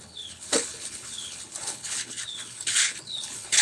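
A small bird chirping about once a second, each chirp a short, high, falling note, over irregular rustles and knocks from handling.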